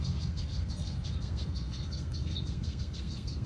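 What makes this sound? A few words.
insect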